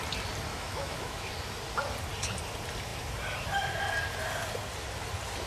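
A rooster crowing once, about three and a half seconds in, over a low steady rumble.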